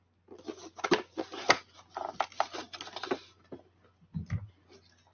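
Cardboard and plastic toy packaging being pulled and torn open by hand: a dense run of crackles and scrapes, then a few scattered clicks and a dull thump about three quarters of the way through.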